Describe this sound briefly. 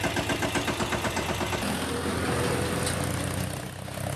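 Tractor engine running with a fast, even chugging.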